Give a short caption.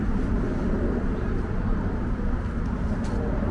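Steady low rumble of road traffic, with a car close by.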